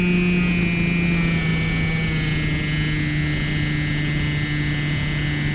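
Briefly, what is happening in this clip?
Slow Stick model airplane's electric motor and propeller humming steadily in flight over a constant hiss.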